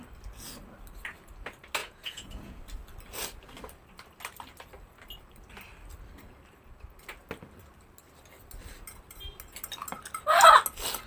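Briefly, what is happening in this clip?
Fork and spoon clinking and scraping on glass plates, with chewing, broken by a few short, loud outbursts of breath from a diner struggling with the chili heat.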